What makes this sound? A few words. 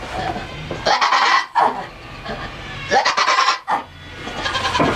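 goat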